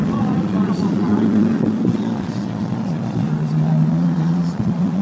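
A car engine running at low, steady revs, its hum dropping in pitch around the middle and rising again near the end, with faint voices in the background.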